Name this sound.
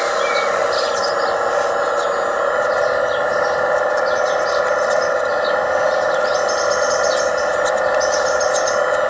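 hydraulic pump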